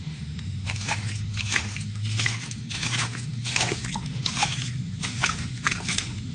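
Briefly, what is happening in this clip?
Shallow muddy water sloshing and splashing in quick, irregular strokes as a person wades through it and gropes along the bottom.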